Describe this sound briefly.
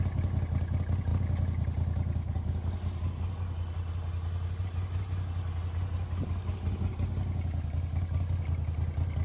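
Moto Guzzi V85 TT's air-cooled 853cc transverse 90° V-twin idling steadily, with a fast, even exhaust pulse.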